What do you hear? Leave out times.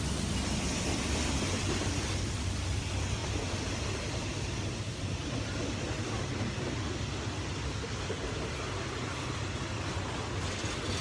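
Norfolk Southern GE Dash 9 diesel locomotive approaching and growing louder.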